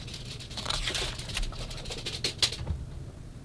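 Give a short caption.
Pages of a thick hardcover photobook being turned by hand.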